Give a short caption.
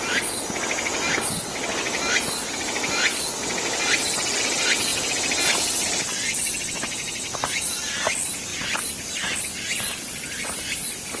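Outdoor chorus of insects: many short, rapid chirps over a steady high-pitched buzz.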